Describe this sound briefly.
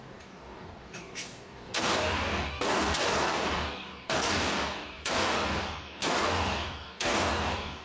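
A Beretta 92FS 9mm pistol fired in slow, steady succession.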